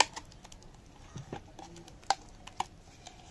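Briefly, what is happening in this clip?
A spatula scraping wet ground dal paste out of a mixer-grinder jar into a steel bowl: scattered light taps and clicks of the spatula and jar against the metal.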